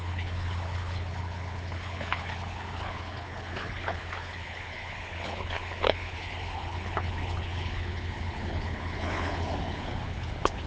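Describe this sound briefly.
1995 International 4800 dump truck engine idling steadily as a low, even hum, with a few sharp clicks over it.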